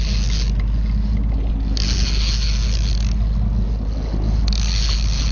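Wind rumbling on an action camera's microphone on a boat at sea, with a loud hiss that surges three times, while a trolling reel is cranked against a fish.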